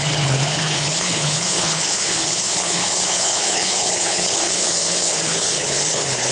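Super Farm class pulling tractor's turbocharged diesel engine running flat out under the load of the weight sled, its pitch wavering rapidly up and down at first and then holding steadier, over a loud hiss.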